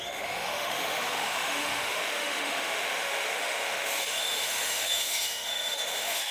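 Evolution R255-SMS sliding miter saw spinning up with a rising whine from its soft start, then its toothed, non-abrasive multi-material blade cutting quickly through 3/16-inch-wall mild steel square tubing with a loud, harsh rasp. The cutting eases off near the end.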